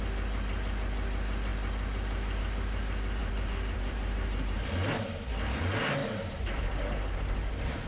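Duramax 6.6-litre V8 turbo-diesel in a 2004 Chevrolet/GMC C4500 medium-duty truck idling steadily, heard from inside the cab. In the second half the engine is revved, rising and falling a few times, and it sounds healthy: the owner says it runs really good.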